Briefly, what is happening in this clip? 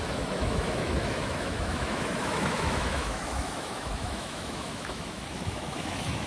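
Ocean surf washing over a rock shelf, with wind buffeting the microphone.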